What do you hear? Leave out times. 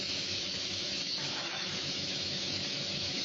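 Factory machinery of a powder coating line.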